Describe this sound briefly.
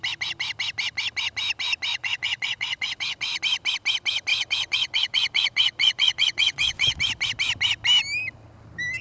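Osprey calling.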